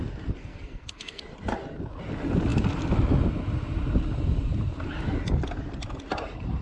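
Mountain bike riding down a dirt singletrack: wind buffeting the microphone and tyres rumbling over the dirt, loudest through the middle, with sharp clicks and rattles from the bike now and then.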